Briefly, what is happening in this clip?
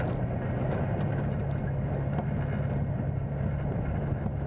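S1600-class autocross car's engine running steadily at low to moderate revs, heard from inside the caged cabin.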